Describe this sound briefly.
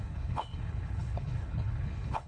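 Repeated sharp chopping strikes.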